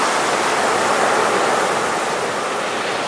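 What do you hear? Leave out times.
Ocean surf.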